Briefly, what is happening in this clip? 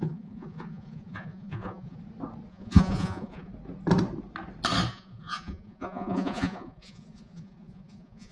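Handling of a stainless-steel pool light fixture and its cable: scattered metal clinks, knocks and rubbing.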